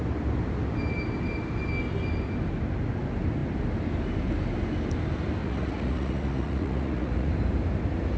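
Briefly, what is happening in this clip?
Woodworking machinery running with a steady low rumble.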